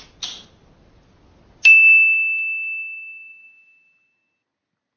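A single bell-like ding about one and a half seconds in: one clear high tone that rings out and fades away over about two seconds. Before it come two short, sharp hissy sounds.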